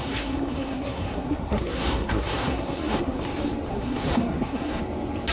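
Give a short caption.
Intermittent rubbing and scraping, a series of short rustles.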